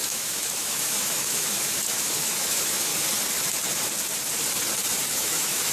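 Heavy rain pouring down, a steady hiss. It dips briefly near the end.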